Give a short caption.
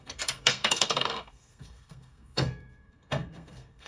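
Metal motherboard tray of a PC case being handled and worked loose: scattered clicks and knocks.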